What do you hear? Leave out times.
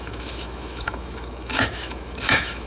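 Kitchen knife chopping red onion on a wooden cutting board.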